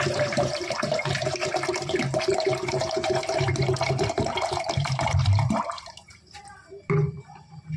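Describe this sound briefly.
Water poured from a plastic bottle into a plastic jug.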